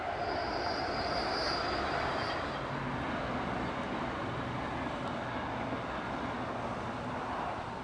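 NS electric passenger train passing close by: a steady rush of wheels on rails, with a thin, high squeal from about a half to two and a half seconds in. The sound eases a little near the end.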